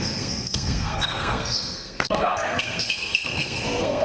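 Basketball game in a gym: the ball bouncing on the hardwood floor with several sharp knocks, and short high squeals typical of sneakers on the court.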